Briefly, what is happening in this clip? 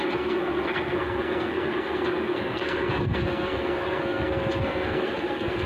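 A water buffalo being hand-milked, with faint irregular squirts and pail sounds, over a steady mechanical hum.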